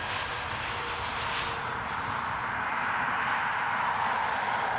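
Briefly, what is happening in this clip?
Airliner jet engines passing close, a loud steady rush with whining tones that slowly fall in pitch.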